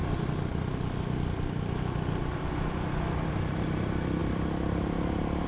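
Suzuki DR-Z400 supermoto's single-cylinder four-stroke engine running steadily under way, its pitch creeping up slightly in the second half.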